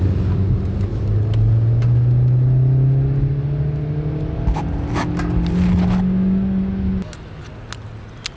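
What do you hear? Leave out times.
Hyundai car's engine accelerating, heard from inside the cabin: the engine note climbs slowly and steadily in pitch.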